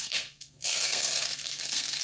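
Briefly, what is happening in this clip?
Plastic takeout packaging, a carry bag and a clear plastic lid, crinkling and rustling as it is handled. First come a few light clicks.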